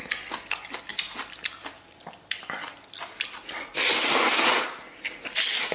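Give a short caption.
Close-up sounds of a person eating noodles.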